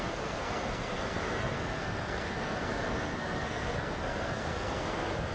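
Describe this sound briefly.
Loud, steady rush of wind over the microphone of a camera mounted on a hang glider in flight, with a faint whistle that slides up and down in pitch.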